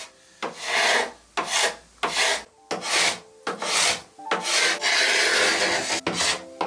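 Carbide paint scraper dragged in about ten quick rasping strokes across a painted wooden tabletop, with one longer pull near the end. The old paint is lifting off in chips down to the bare wood, so no paint stripper is needed.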